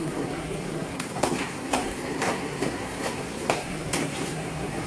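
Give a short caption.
Plates and serving utensils clinking and knocking irregularly as rice and stew are dished out, over a steady low hum.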